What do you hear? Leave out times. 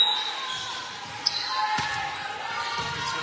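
Indoor volleyball game: players and spectators calling and shouting over thumps of the ball, echoing in a large gymnasium.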